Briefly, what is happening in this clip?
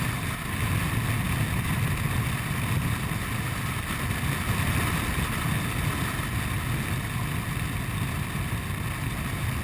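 Honda Forza 125 scooter on the move, its single-cylinder engine running under loud wind rush and buffeting on the handlebar-mounted microphone.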